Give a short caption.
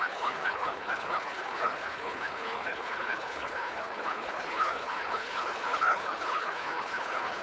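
A flock of geese honking.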